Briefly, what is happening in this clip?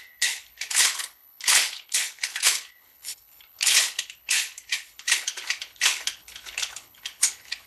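PPS M870 shell-ejecting gas airsoft shotgun having its pump action racked over and over.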